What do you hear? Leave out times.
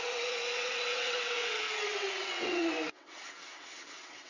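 Compact trim router cutting a profile along the edge of a chestnut board, its whine dipping and rising with the load.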